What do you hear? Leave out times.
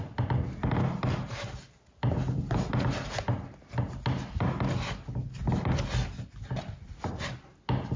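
A ball of egg pastry dough being kneaded by hand on a wooden pastry board: repeated pressing and rubbing, with dull thumps of the dough on the wood.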